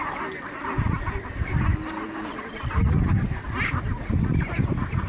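A large flock of domestic ducks quacking and chattering together, the calls thinning out toward the end. Bursts of low rumble come and go, the loudest about three seconds in.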